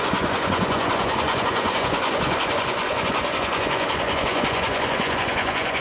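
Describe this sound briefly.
NSWGR 36 class 4-6-0 steam locomotive 3642 running with its passenger train, heard from a car pacing it alongside. The train's running noise blends with the car's road noise into a steady, even sound.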